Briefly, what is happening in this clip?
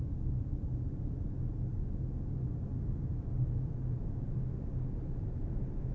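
Car driving at a steady pace: a constant low rumble of engine and road noise with a steady low hum.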